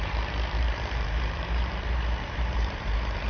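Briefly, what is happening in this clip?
Diesel tractor engines running steadily under load as they pull rotavators through the soil, heard from across the field.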